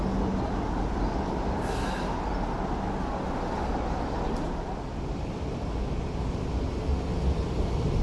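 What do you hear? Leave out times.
Hong Kong MTR Light Rail trains on the track: a steady rumble of motors and steel wheels on rail as a two-car light rail train runs in past the platform.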